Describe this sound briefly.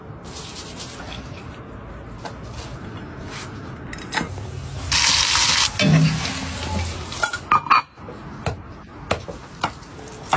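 Cooking sounds in quick succession.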